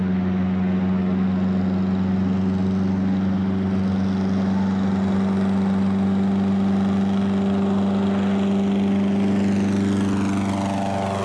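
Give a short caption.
Cessna 170's engine and propeller at full takeoff power, a loud steady drone during the takeoff run and lift-off.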